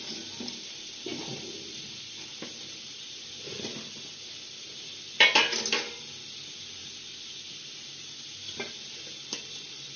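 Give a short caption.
Ashkaliya cakes sizzling in the hollows of an iron mould pan, with sharp clicks and scrapes of a metal knife against the pan as they are prised out.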